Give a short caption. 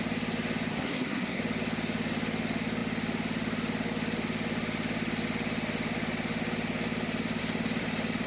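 Circular sawmill running steadily between cuts, its drive engine and spinning head saw holding one constant pitch with no log in the blade.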